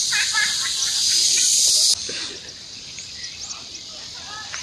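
A steady, high-pitched insect chorus buzzing in woodland, loud until it cuts off abruptly about one and a half seconds in. It is followed by a fainter insect drone with a few short bird chirps.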